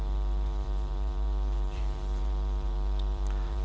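Steady electrical mains hum: a low buzzing drone with many evenly spaced overtones.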